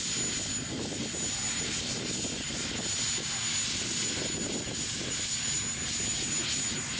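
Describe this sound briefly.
Westland Whirlwind HAR.10 helicopter running on the ground.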